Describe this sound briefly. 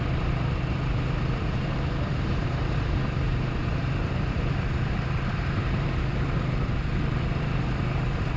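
Motorcycle engine running steadily at cruising speed with a constant low hum.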